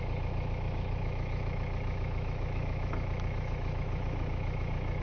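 Diesel engine of a JCB digger idling steadily, a low even rumble, while its bucket is held still for a pillar to be rigged.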